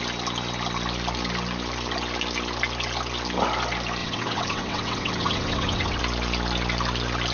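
Small spring-fed water trickling steadily through wet grass, mud and rocks.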